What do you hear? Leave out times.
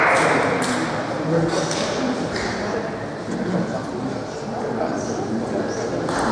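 Large sports-hall ambience with scattered sharp clicks of table tennis balls, short high-pitched squeaks and background voices.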